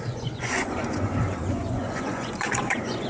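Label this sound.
clicks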